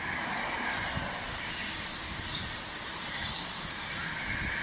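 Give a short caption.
Intermodal freight wagons of a container train rolling past at speed, with a steady rumble and clatter of wheels on rails. Bouts of high wheel squeal come several times.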